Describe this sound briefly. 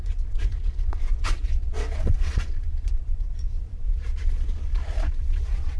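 Cloth curtains rustling and scraping as they are pushed aside by hand.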